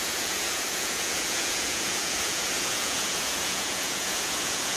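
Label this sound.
waterfall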